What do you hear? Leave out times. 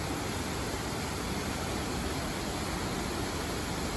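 Steady, even rush of water falling over an artificial waterfall into a shallow urban stream, with low gusts of wind on the microphone now and then.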